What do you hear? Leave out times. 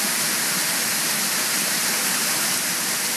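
Water pouring over a stone spillway wall and splashing into the pool below, a steady, loud rush.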